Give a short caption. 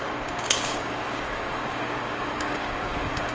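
A few scattered light metallic clicks and clinks of hand tools being picked up and handled.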